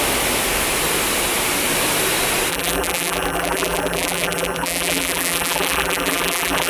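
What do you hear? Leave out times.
A steady, even rushing noise with no distinct events, like the hum of a busy room.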